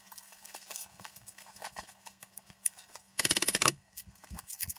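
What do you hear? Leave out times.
Hand masonry work: a trowel scraping mortar, with scattered knocks and taps on stone.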